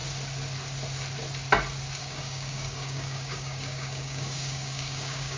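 Onion and ginger-garlic paste sizzling in hot oil in a metal pot while a wooden spoon stirs it, with one sharp knock of the spoon against the pot about one and a half seconds in. A steady low hum runs underneath.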